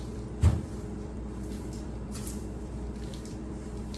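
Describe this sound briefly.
Soft broom sweeping a tiled floor.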